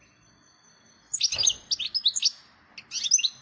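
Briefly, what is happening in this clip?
Wild-caught European goldfinch singing in short bursts of high twittering and chirping notes.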